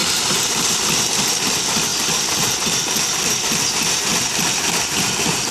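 Homemade motor-driven sieve running: a small motor and belt turn a wheel whose crank rod shakes a wooden-framed wire-mesh screen, giving a steady mechanical run with a fast, even rattle of the frame as substrate sifts through the mesh.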